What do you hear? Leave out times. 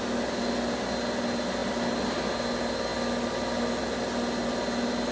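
Electric angle-bar bending machine running steadily as it rolls a steel bar into coiled rings. It makes a constant motor-and-gear drone with a thin, high, steady whine.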